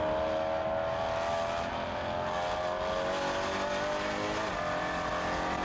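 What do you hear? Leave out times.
BMW E92 M3's 4.0-litre V8 pulling hard under throttle, heard from inside the cabin.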